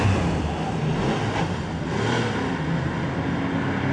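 Classic racing car engine running at speed on the track, its pitch rising and falling.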